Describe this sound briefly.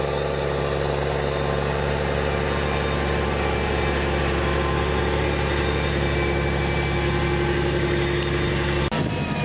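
Diesel engine of a Challenger tractor running steadily under load while pushing silage up a clamp.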